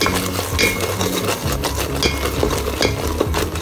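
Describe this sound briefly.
A wooden spoon stirring bubbling caramel syrup that is foaming from freshly added baking soda in a metal pot: a steady sizzling bubble under irregular sharp clicks of the spoon against the pot.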